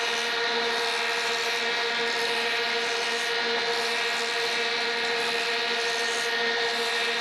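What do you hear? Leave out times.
Multi-spindle wood copy lathe running steadily while shaping several wooden handle blanks at once: a steady machine whine made of several tones over a hiss of cutting.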